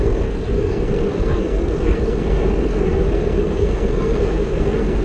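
Steady rushing wind rumble on a bike-mounted action camera's microphone while cycling along a road, with tyre and road noise.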